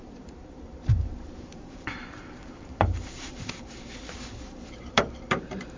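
Handling noise as wigs are pulled on over wig caps and adjusted: two dull thumps, brief rustling of hair, and a few sharp clicks near the end.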